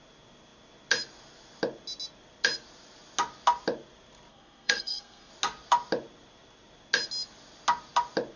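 Orion M-Pulse pulse arc micro welder firing weld after weld as thermocouple wires are tacked to a metal substrate: a run of short sharp clicks, many coming in quick pairs or threes, starting about a second in.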